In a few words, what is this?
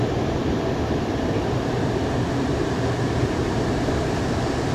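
river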